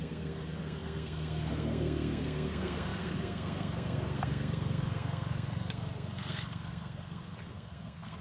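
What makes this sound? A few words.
vehicle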